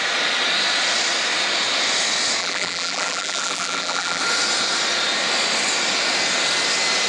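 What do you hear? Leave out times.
Jet airliner engines running: a steady rushing noise with a faint high whine that drifts a little in pitch.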